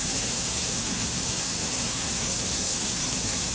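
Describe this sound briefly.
Small forest waterfall and stream cascading over rocks.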